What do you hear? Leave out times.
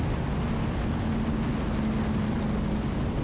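Go-fast powerboat's engines running steadily underway, a steady low drone under wind buffeting the microphone.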